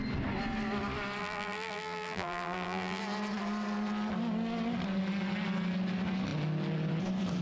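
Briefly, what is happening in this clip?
Race cars running hard past the trackside fence, their engine notes climbing and dropping in steps through the gear changes.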